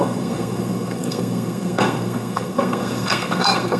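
A few light clicks and taps of objects being handled on a kitchen counter, with one sharper click about two seconds in, over a faint steady hum.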